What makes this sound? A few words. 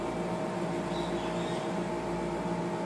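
hum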